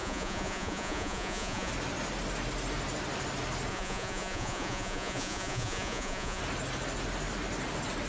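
Steady din of tissue roll production machinery running: a constant mechanical noise with a faint high whine and a low hum. A couple of brief sharper noises stand out, one about one and a half seconds in and one past the middle.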